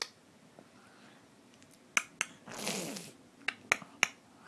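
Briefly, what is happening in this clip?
Scattered small wet clicks and smacks of a toddler sucking and chewing on the fingers.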